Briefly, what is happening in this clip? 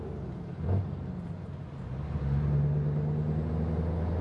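Scania R 500 V8 diesel engine with open exhaust pipes pulling the truck up through the gears, heard from the cab. The engine note holds steady in each gear and drops away briefly at four gear changes, with a short click at two of them.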